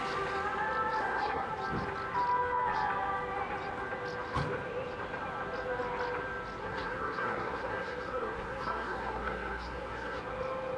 L'Aquila, Centro comm. L'Aquilone - 2017-06-08 03-L'Aquilone